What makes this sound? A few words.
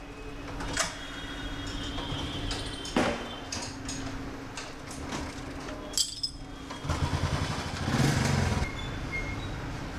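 motor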